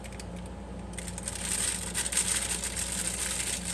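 Plastic piping bag crinkling as it is handled and filled with chocolate buttercream, starting about a second in, over a low steady hum.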